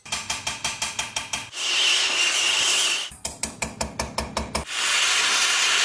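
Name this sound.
metal tapping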